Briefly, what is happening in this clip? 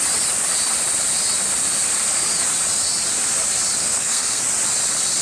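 Cicadas chorusing in summer heat: a steady, shrill high-pitched drone with a faint pulsing beneath it that never lets up.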